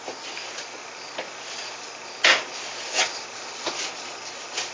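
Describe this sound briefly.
Kitchen knife chopping bacon on a cutting board.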